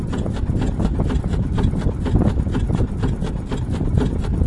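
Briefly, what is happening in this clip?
Small fishing boat's engine running with a rapid, even thudding beat.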